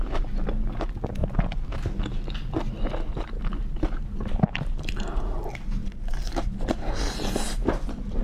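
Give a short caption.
Close-miked biting and chewing of crisp-crusted pizza: many small crunches and wet mouth sounds.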